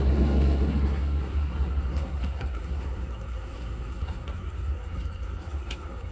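A motor vehicle engine drones and fades away about a second in, leaving a low steady rumble with a few faint clicks.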